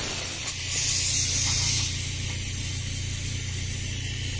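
Pressurised air hissing out of a car A/C system through the gauge hose as the leak-test pressure of about 300 is let off, strongest in the first two seconds and then easing. A steady low hum runs underneath.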